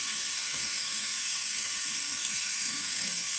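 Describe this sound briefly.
A tap running steadily, the stream splashing over a brass photoetch fret held in gloved fingers as Brasso residue is rinsed off it.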